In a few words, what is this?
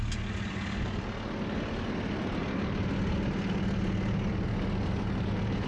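truck engine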